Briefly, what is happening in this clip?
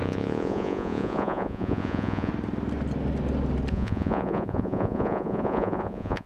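Off-road 4x4's engine running under load, heard from inside the cab as it drives a rough, rocky trail, with scattered knocks and rattles.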